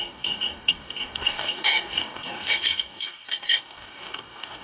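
Small steel parts being handled, clinking together in a run of light metallic clicks, each with a short high ring; the clinks come thickest in the middle and thin out near the end.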